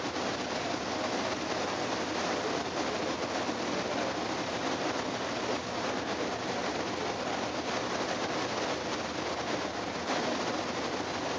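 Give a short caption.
Sakurajima car ferry under way, heard from its stern deck: a steady, unbroken noise of the ship's engines and the wake churning behind it.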